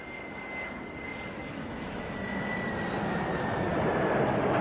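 Jet airliner engines running on a runway, the roar growing steadily louder, with a high whine that slowly falls in pitch.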